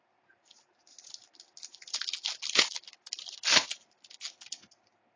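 A foil trading-card pack wrapper crinkling and crackling as it is torn open and handled. A quick run of sharp crackles, loudest around two and a half to three and a half seconds in.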